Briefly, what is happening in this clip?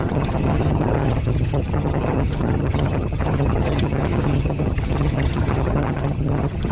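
Wind buffeting the microphone on a fast mountain bike descent, over the rumble of knobby tyres on a dirt trail and a steady clatter of the bike jolting over stones and roots.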